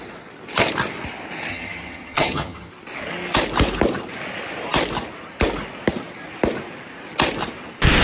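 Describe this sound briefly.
Rifle fire on a firing range: single sharp shots at irregular intervals, some close and loud, others fainter.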